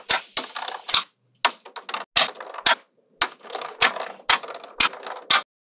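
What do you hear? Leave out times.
Small neodymium magnet balls rattling and clicking as strips and sheets of them are peeled off a mat and snapped back into place.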